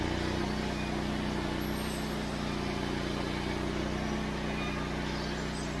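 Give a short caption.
Wood-Mizer LX150 portable bandsaw mill running steadily, its engine and band blade sawing crosscut slices off a softwood log.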